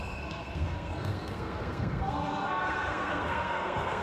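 Footballs being kicked and bouncing on a sports-hall floor, echoing in the hall, with children's voices calling out from about two seconds in.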